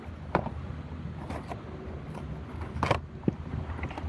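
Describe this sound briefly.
A cardboard air-filter box being pulled open and the new filter in its plastic wrapping slid out: scattered crinkles, scrapes and taps of cardboard and plastic.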